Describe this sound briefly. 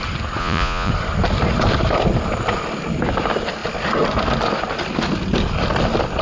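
Santa Cruz Nomad full-suspension mountain bike ridden down dirt singletrack: tyres rumbling over the trail, with frequent clicks and rattles from the bike over bumps, and wind buffeting the microphone.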